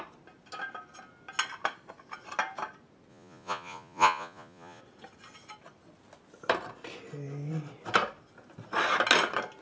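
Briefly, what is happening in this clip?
Aluminium parts of a Just Mobile Xtand Pro laptop stand clinking and knocking against each other and a wooden desktop as they are handled and screwed together. Irregular metallic clinks and taps, some ringing briefly.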